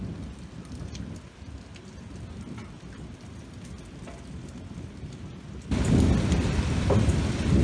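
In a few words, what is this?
leaves rustling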